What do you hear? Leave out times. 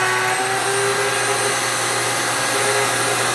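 Router in a router table running steadily at speed with a 3/4-inch straight bit, a wooden block slid by hand across the bit to plane its face flat. Loud and steady, with a high whine over the motor noise.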